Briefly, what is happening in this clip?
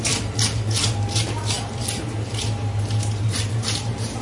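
Scales being scraped off a large Japanese meagre.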